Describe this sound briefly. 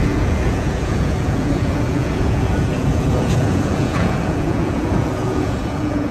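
Autorack freight cars rolling past on steel wheels.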